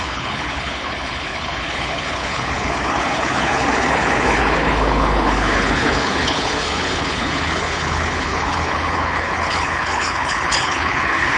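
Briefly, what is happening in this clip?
Rail vehicle running close by.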